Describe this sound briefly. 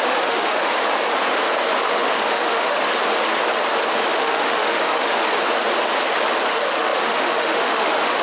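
Small waterfall of the Caribou River: water pouring over stone ledges into a pool, a steady, even rushing splash.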